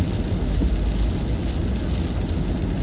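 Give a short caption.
Rain striking the windshield and roof of a moving car, with scattered sharper drop hits over a steady low rumble of tyres on wet road.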